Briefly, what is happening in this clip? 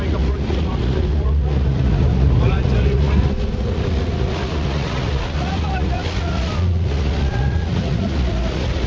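Speedboat engine running under power over rough river water, with rushing water and wind buffeting the microphone.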